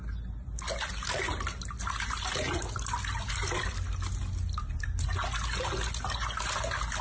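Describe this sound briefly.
Water sloshing and trickling in a sink basin as hands scoop it over and rub a young monkey being bathed.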